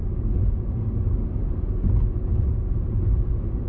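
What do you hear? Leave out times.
Car driving along the road: a steady low rumble of engine and tyre noise.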